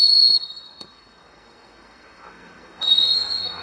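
Referee's whistle blown twice: a long shrill blast at the start that stops play, then a shorter blast about three seconds in that signals the free kick to be taken.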